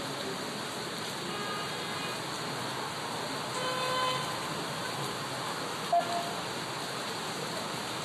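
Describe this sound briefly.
Steady rush of rain and traffic on a flooded, wet street.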